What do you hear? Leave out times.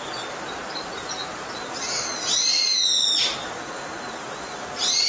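A bird calling from outside.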